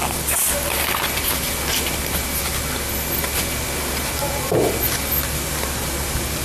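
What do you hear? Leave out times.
Tarot cards being gathered up off a cloth-covered table and collected into a deck: faint sliding and a few light clicks.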